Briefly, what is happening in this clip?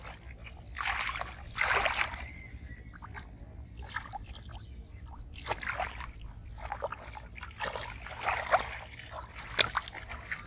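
Shallow muddy water sloshing and splashing in irregular bursts as hands grab at a carp in the water.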